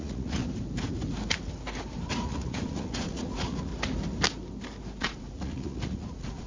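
Footsteps of a person walking on a dirt road, sharp uneven steps about two a second, over a steady low background noise.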